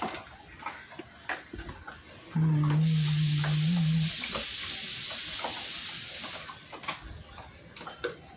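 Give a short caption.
Rottweiler chewing raw mutton bones.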